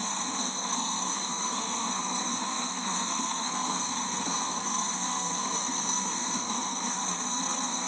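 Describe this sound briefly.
Valve refacing machine grinding the face of an engine valve: the spinning valve runs against the abrasive wheel with a steady hiss and a thin, steady whine. The valve face is being trued so it will seal on its seat.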